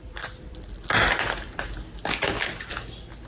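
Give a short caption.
Clear plastic packaging crinkling as it is handled and pulled open.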